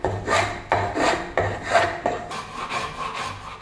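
A steel hand tool scraped in quick repeated strokes along a beech wood axe handle, shaping it, about two to three strokes a second, fading out near the end.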